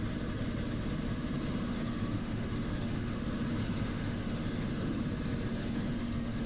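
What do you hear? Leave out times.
Military helicopter in flight heard from on board: loud, steady engine and rotor noise with a constant whine.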